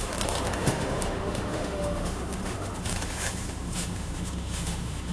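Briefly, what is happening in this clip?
Floral tape being stretched and wound around a wire flower stem: small crackles and scrapes from the tape and fingers, over a steady low hum.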